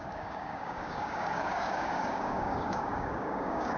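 A car going by on the road, its noise growing louder over the first two seconds or so and then holding steady.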